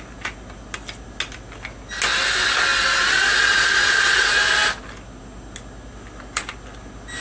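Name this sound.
drill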